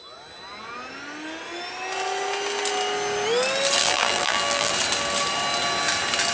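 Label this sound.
vacuum cleaner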